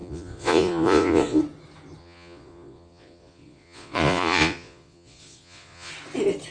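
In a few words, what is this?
wooden spoon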